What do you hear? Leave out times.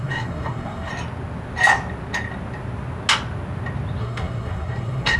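Scattered light metallic clicks and clinks.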